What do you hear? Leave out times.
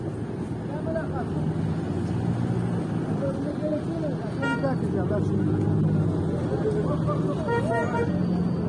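Busy city street traffic: cars idling and moving slowly, with several short car horn toots spread through it and the voices of people nearby.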